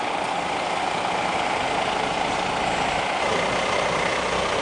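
Fire engine's diesel engine running steadily at low speed as the heavy truck creeps forward, its low rumble growing a little stronger near the end.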